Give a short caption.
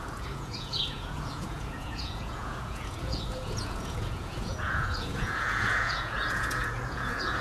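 Garden birds calling: many short, high chirps scattered throughout.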